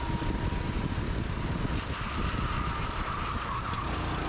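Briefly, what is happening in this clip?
Go-kart engine running hard on track, its pitch rising repeatedly as it accelerates and falling as it slows, over a steady noisy rumble.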